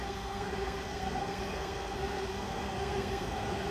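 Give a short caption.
Coal train hopper wagons rolling past: steady wheel and rail rumble with a constant whining tone over it.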